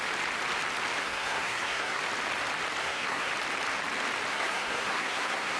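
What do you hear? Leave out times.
A large audience applauding, a steady, dense clapping that neither swells nor fades.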